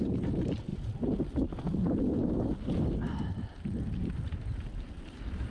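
Mountain bike running fast down a dirt trail: wind buffeting the camera's microphone in an uneven low rumble, with the tyres crunching over the ground and short rattling clicks from the bike over bumps.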